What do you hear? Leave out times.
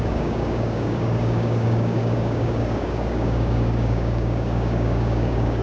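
Steady low mechanical hum under an even hiss, holding level throughout.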